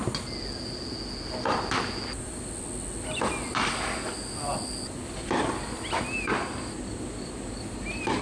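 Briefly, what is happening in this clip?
Tennis rallies.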